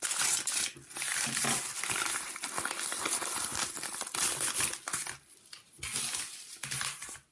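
Bubble-lined paper mailer crinkling and tearing as it is slit with a box cutter and pulled open, in irregular crackles with a brief lull about five and a half seconds in.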